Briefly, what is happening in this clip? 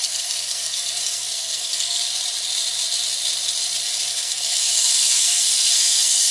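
Rotary tool with a small diamond bit grinding wet Slaughter Mountain fire agate: a steady high hiss over the motor's low hum.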